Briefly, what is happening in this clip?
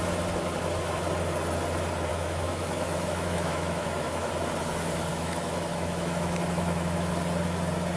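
Kubota L4508 tractor's four-cylinder diesel engine running steadily under load as it tills a flooded rice paddy on cage wheels, slowly getting fainter.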